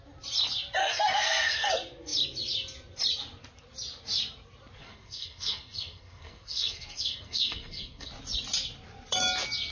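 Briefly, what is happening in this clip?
Small birds chirping in many quick, short calls.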